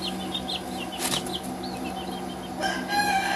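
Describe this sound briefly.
Young chickens peeping.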